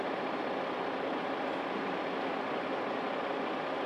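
Steady drone of heavy truck engines running at the scene.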